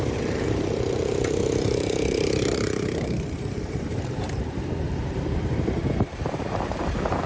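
Motorcycle running while being ridden through street traffic, with wind buffeting the microphone; a brief knock about six seconds in.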